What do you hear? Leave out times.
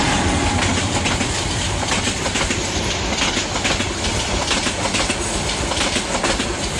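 Bangladesh Railway intercity passenger train passing at speed close by, its coach wheels clattering over the rail joints in a dense run of clicks over a steady roar.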